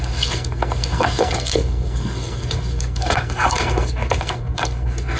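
A puppy working at a plastic nose-work puzzle feeder with its nose: irregular scrapes and clicks of the plastic lids against the board, the sharpest knock a little before the end.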